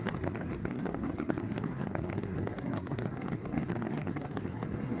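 A big fireworks display going off in a continuous barrage: a dense, steady rumble of shell bursts with many sharp pops on top.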